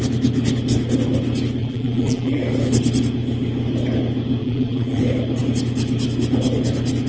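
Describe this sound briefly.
Irregular scratching and rubbing strokes as a metallic finish is worked by gloved hand into the detail of a small sculpted statue helmet, over a steady low hum.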